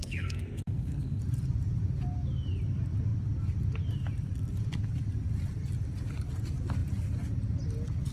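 A steady low motor rumble, like an engine running nearby, with a few short high chirps gliding downward over it.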